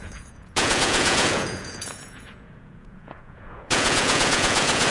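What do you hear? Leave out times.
Browning M2HB .50 BMG heavy machine gun firing short full-auto bursts.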